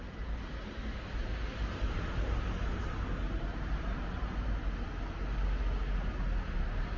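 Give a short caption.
Town street ambience with motor traffic passing and a steady low rumble.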